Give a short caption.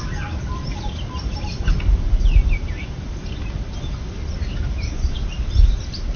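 Wild birds chirping and calling over a low rumble.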